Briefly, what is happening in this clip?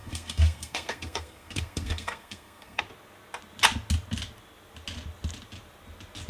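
Epson L361 ink-tank printer's mechanism clicking and clattering in irregular bursts.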